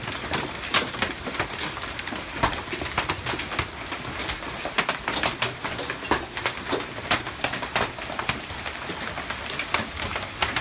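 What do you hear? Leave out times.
Heavy hailstorm: a dense, steady rush of falling hail with many sharp, irregular hits of hailstones striking hard surfaces.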